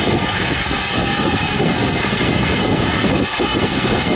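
GWR 7800 Manor class 4-6-0 steam locomotive standing ready to depart, with steam hissing steadily and an uneven low rumble underneath.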